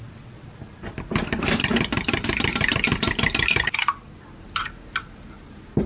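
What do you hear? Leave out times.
Kitchen food-prep handling sounds.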